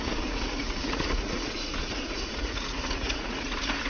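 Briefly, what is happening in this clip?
Mountain bike rolling along a dirt trail: a steady rumble of the tyres on the ground and the rattle of the bike, with a few sharper clacks.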